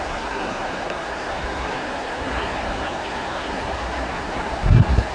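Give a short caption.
Steady rushing of flowing river water.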